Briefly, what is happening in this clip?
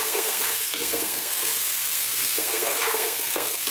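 Diced vegetables and ground spices sautéing in a saucepan over medium heat, a steady sizzle, while a wooden spatula stirs them with repeated, irregular scraping and rustling strokes against the pan.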